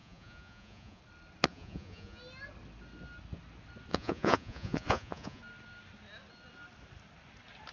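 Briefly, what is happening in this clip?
Garbage truck working down the street.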